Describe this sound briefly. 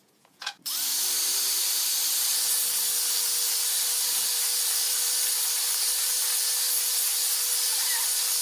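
A few strokes of a hand saw cutting a pine board.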